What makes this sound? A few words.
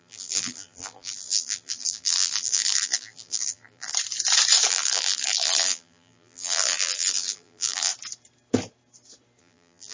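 card pack wrapper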